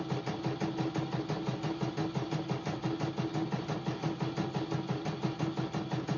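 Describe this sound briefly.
CNY E900 embroidery machine stitching a design, its needle going up and down in a fast, even rhythm over a steady motor hum. The machine had been completely dead, and this is its test embroidery after repair.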